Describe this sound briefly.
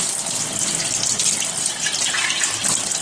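Tap water running into a stainless steel sink while an espresso-machine boiler is rubbed clean under the stream.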